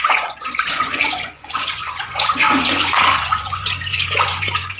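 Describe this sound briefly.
Water sloshing and splashing as fish thrash in very shallow muddy water.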